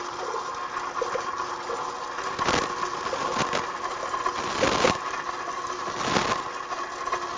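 KitchenAid stand mixer motor running slowly with the ice cream bowl's dasher turning, a faint steady hum, while liquid ice cream base pours into the frozen bowl with several soft swells of pouring.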